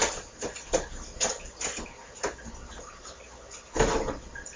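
Irregular clicks and knocks of small objects being handled and set down, with a louder clatter about three and a half seconds in.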